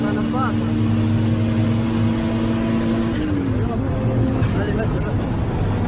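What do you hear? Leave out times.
Car engine, heard from inside the cabin, accelerating hard. Its pitch climbs, falls back at each gear change and climbs again, several times over. The engine is a Ferrari unit transplanted into a Datsun.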